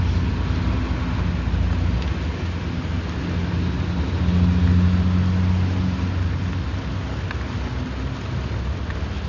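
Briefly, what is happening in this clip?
Road traffic in the rain heard from inside a parked car's cabin: the low engine rumble of passing vehicles over a steady rain hiss.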